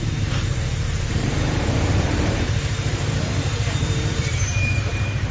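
Yamaha Aerox 155 scooter's single-cylinder engine idling, a steady low rumble.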